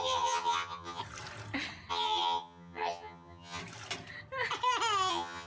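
A baby giggling in three bursts: a quick run of giggles at the start, a short one about one and a half seconds in, and a longer laugh about four and a half seconds in. A small fountain's water runs faintly under it.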